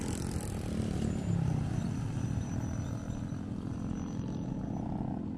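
A small motorcycle going past on the road, its engine note shifting in pitch over the first two seconds, then settling into a steady low drone.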